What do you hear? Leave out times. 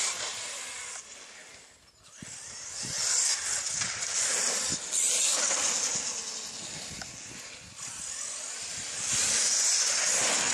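HPI Savage Flux XL brushless electric RC monster truck driven in repeated fast runs on wet asphalt. Its motor and tyres make loud hissing surges that swell and fade as it speeds up and slows.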